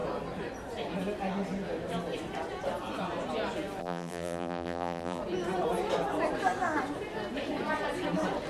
Da'an District, Taipei - Eslite Bookstore
信義區, 台北市 (Taipei City), 中華民國, 13 July